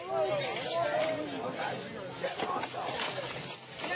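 Several people talking at once in indistinct chatter.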